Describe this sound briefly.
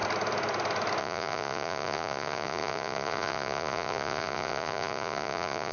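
Super 8 cine projector running, its film-advance mechanism making a steady rapid clatter that does not change as the picture changes.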